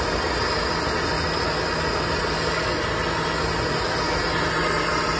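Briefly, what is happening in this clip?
Handheld gas torch burning with a steady hiss while heating a copper fitting for soft soldering.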